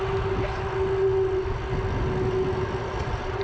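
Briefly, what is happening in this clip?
Wind rushing over an action camera's microphone while cycling along a road.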